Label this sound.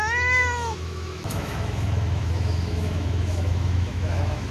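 cat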